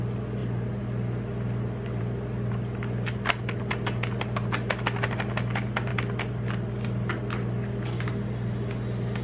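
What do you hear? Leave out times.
Steady hum of a rolled-ice-cream machine's refrigerated cold plate running.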